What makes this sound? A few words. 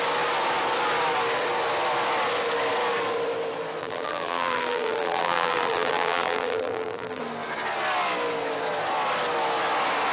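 race truck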